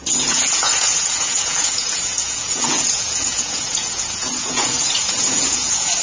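Diced potatoes frying in hot mustard oil in a kadai: a loud sizzle sets in suddenly as the pieces go into the oil and runs on steadily, with a few light knocks of pieces landing in the pan.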